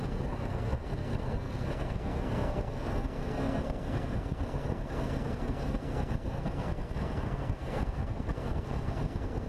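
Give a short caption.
KTM 690 SMC R supermoto's single-cylinder engine running at a fairly steady road speed, heard onboard under heavy wind rush on the microphone.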